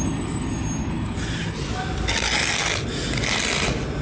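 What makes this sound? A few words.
concrete trowel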